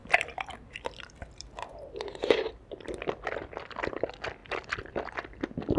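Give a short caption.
Close-miked mouth sounds of someone chewing soft, sticky food: continuous irregular wet smacks and clicks.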